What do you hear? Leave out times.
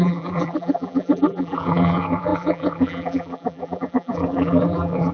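A lion growling and snarling amid the calls of a clan of spotted hyenas in a fight.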